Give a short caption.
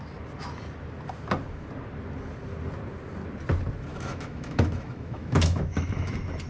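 Irregular clanks, knocks and scrapes of metal and hard plastic as a Yamaha two-stroke jetski engine is worked loose and lifted out of its fiberglass hull.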